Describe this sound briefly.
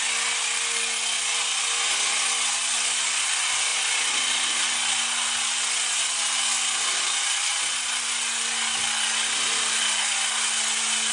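Graco ProShot cordless airless paint sprayer running with the trigger held: a steady pump hum under the loud hiss of paint atomising from the tip.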